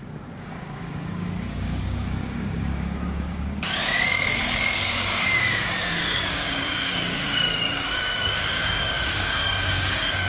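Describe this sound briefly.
Electric rotary car polisher buffing rubbing compound into car paint: a low rumble.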